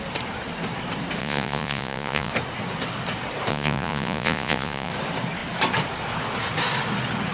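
A 7¼ inch gauge miniature train on the move: the diesel locomotive's engine running with a steady low hum, and the wheels clicking irregularly over the track.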